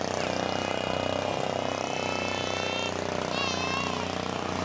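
Steady drone of racing outrigger boats' diesel engines, with crowd murmur. A high whistle-like tone is held for a few seconds, and a short warbling one follows about three and a half seconds in.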